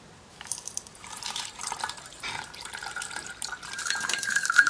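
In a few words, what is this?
glassware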